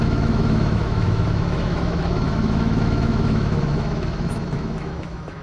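Outboard motor running steadily, driving a converted barge away from the jetty. The hum eases slightly near the end.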